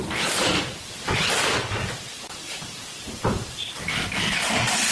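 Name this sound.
cordless drill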